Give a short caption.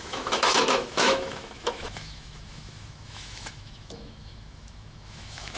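Stainless-steel panels, mesh walls and a perforated grate plate of a folding fire pit clanking and clinking as they are handled and fitted together: scattered sharp metal knocks with short ringing, in clusters.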